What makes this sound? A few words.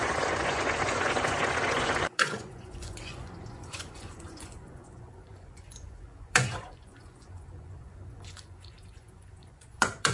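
boiling soup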